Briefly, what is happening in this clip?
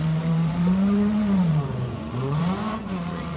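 Four-cylinder demolition derby car engines revving hard.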